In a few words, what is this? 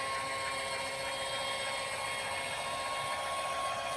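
electric actuator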